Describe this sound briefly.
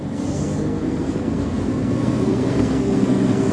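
Interior sound of a Class 172 Turbostar diesel multiple unit pulling away and gathering speed: the underfloor diesel engine runs under power, its note climbing and dropping back several times as it works up through the gears, over a steady rumble of the wheels on the track.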